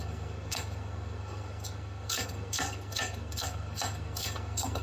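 Kitchen knife chopping spring onions and cilantro on a wooden cutting board: a single stroke about a second in, then a run of about eight strokes, two or three a second, from about two seconds in.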